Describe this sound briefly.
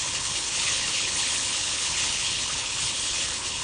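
Dry-aged T-bone steak frying in a pan, a steady sizzle, as it reaches about 48 °C inside.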